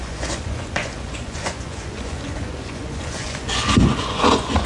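Soft handling noises of hair dyeing: a tint brush and plastic-gloved hands working wet dye, giving scattered small clicks and squishes, then a busier run of them with a louder knock about three and a half seconds in.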